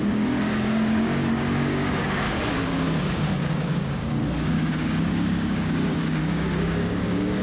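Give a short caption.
Dirt-track sportsman modified race car's engine at racing speed, heard from inside the cockpit.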